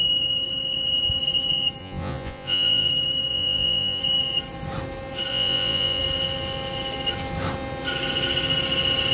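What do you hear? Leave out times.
CNC lathe single-point threading a Grade 8 steel bolt.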